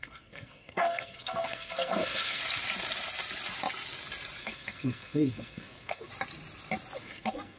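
Sliced onions dropping into hot oil in an aluminium pot: a sudden loud sizzle starts about a second in and slowly dies down. Sharp clicks come throughout as a metal skimmer scrapes the onions off a ceramic plate against the pot.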